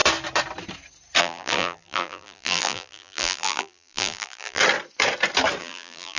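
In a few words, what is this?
chicken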